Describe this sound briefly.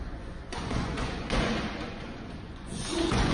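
Kicks landing on a hanging heavy punching bag: heavy thuds.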